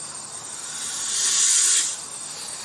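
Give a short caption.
Compressed air from an air-hose nozzle hissing into a homemade jet engine, spinning up its vacuum-cleaner impeller.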